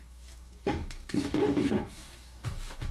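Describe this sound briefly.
Handling noises around a potter's wheel.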